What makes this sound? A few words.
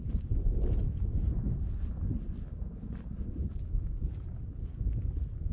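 wind noise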